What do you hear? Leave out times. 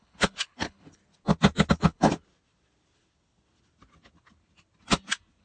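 Sharp clicks and knocks in irregular runs.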